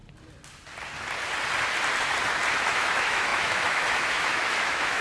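Audience applause after a wind band piece: a brief hush, then clapping starts about a second in and holds steady.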